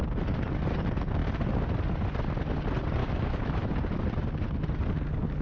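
Heavy wind buffeting the microphone, as on a fishing boat running at speed. It starts abruptly and holds loud and steady, strongest in the low end.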